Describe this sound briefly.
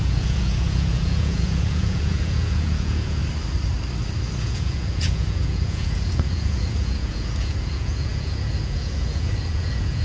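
Outdoor ambience: a steady low rumble, with a faint high-pitched pulsing drone above it and a few sharp clicks.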